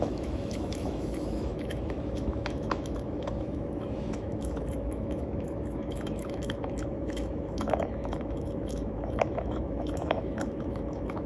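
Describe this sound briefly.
Shiba Inu puppy chewing and crunching a Milk-Bone dog biscuit.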